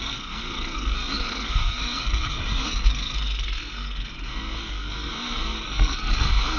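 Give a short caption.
Off-road dirt bike engine revving and pulling hard along a rough trail, heard from a camera mounted on the bike. It is mixed with rattles and knocks from the bike going over bumps.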